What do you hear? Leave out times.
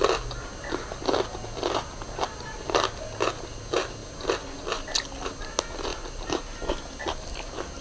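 Close-up chewing and biting of a mouthful of food.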